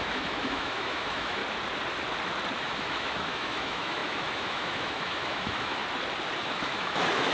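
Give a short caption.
Small rocky forest stream flowing over stones, a steady rush of water.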